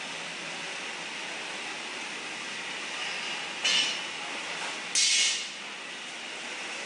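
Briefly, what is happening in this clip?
Vertical continuous band sealing machine running with a steady mechanical whir.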